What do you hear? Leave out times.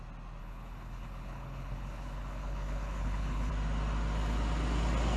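InterCity 125 High Speed Train passing.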